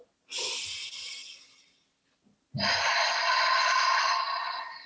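Two long, audible breaths close to the microphone: a shorter one fading out, then a louder, longer one that stops short near the end.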